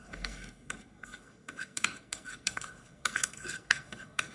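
A steel spoon stirring and scraping a thick, damp paste around a small bowl, with irregular clinks and scrapes of metal on the bowl, several a second.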